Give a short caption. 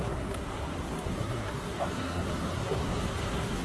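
Street traffic noise with a nearby vehicle engine running.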